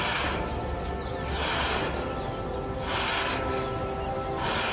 National Chiang Kai-shek Memorial Hall, Taipei - Flag Raising Ceremony
Flag Raising Ceremony, National anthem, Pull the flag-raising, Sony ECM-MS907, Sony Hi-MD MZ-RH1